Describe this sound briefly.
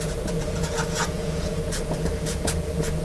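Sharpie marker writing on lined paper.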